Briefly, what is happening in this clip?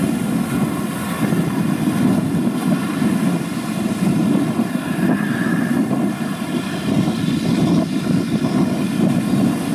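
Steady low drone of ship engines carrying across the water.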